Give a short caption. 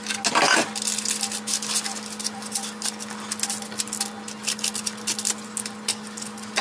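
A spatula stirring and scraping batter in a stainless steel mixing bowl, with clinks and knocks of kitchen utensils over a steady low hum.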